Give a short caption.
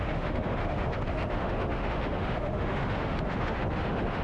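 Wind buffeting the microphone, a steady rumbling rush with a constant hum underneath, as when out on open water.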